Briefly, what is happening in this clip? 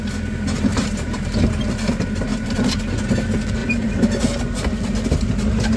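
The plantation tourist train's engine running steadily as it travels, with frequent short clicks and rattles.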